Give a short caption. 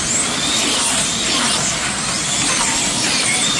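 Electric slot cars racing on a banked multi-lane track, their small motors and gears whining as they whiz past again and again in quick succession, each pass sweeping up and down in pitch.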